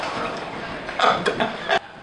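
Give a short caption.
A man laughing.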